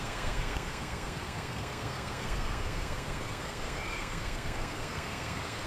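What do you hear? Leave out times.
Wind blowing on the microphone: a loud, uneven rush of noise with a heavy low rumble that rises and falls in gusts.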